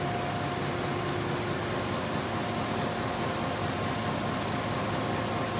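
TCY NB5 flexo folder gluer running at production speed: a loud, steady machine roar with a few steady hums over it and a fast, regular clatter of about four to five beats a second.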